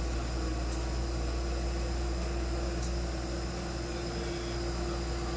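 Steady low engine rumble with a constant mid-pitched hum, from a vehicle moving across the airport apron, easing slightly about three and a half seconds in.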